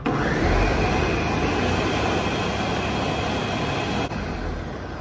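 Countertop blender running at full speed, puréeing tomatillos, serrano chiles and cilantro into green salsa. It switches on about a quarter second in with a quick rising whine, runs steadily for about four seconds, then is switched off and spins down.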